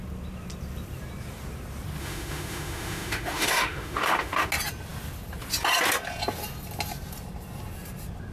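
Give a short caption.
Camp gear being handled.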